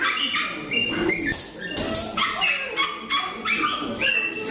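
Six-week-old Maltipoo puppies yipping and whimpering in a rapid run of short, high-pitched calls, about two a second.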